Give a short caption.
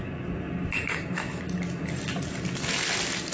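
Clear plastic wrapping crinkling as it is pulled off a camera lens and handled.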